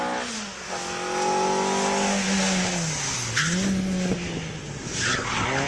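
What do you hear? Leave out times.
Rally car engine revving hard through the gears, its pitch climbing and dropping back at each shift and lift, over and over. Tyres squeal and skid.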